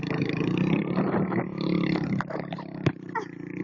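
Small motorcycle engine running steadily, with one sharp knock about three seconds in.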